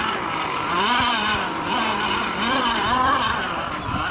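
Radio-controlled racing boat's motor running at speed across the water, its pitch rising and falling about once a second.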